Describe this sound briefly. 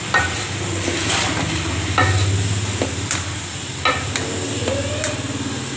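A spatula stirring cauliflower florets through masala in a metal pot, with sharp knocks against the pot several times, over a steady low hum.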